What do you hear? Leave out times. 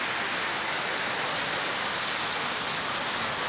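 Heavy rain mixed with hail pouring down in a steady, dense rush of noise.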